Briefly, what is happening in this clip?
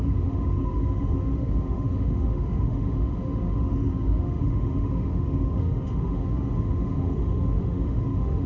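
Cabin noise of an Airbus A321neo climbing after takeoff: the steady drone of its CFM LEAP-1A turbofan engines and the rushing airflow, with a thin steady high tone running through it.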